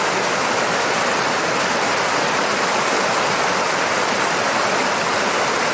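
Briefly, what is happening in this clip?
Steady rush of falling, splashing water.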